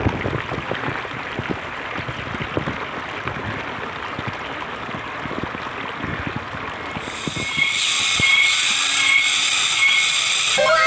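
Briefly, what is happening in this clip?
Mountain stream water running over rocks, a steady rushing with a few faint knocks and scrapes mixed in.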